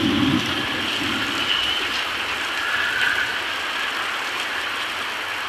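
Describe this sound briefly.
Steady monsoon rain falling, an even hiss.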